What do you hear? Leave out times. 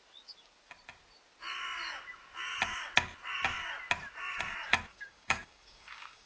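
Great spotted woodpecker tapping on dead wood in sharp, irregular knocks.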